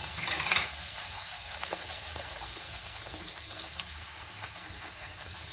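Hot oil sizzling steadily around a sweet pumpkin puri (gharga) deep-frying in a kadhai. The sizzle swells briefly about half a second in and eases a little toward the end.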